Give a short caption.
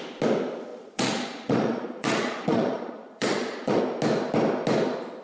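A rubber mallet knocks an end cap onto a three-phase electric motor's housing, seating it square.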